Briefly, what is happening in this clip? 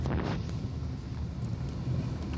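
Car cabin noise while driving slowly on a rough, wet unpaved road: a steady low rumble of engine and tyres that grows a little louder.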